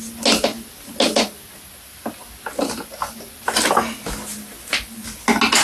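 Screwdriver and hard plastic clicking and knocking as a screw is driven into the handle of a Hoover Purepower upright vacuum cleaner: scattered short clicks, with a quick cluster near the end.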